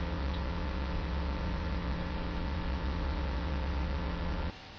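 Steady electrical mains hum with a faint hiss, cutting off suddenly about four seconds in.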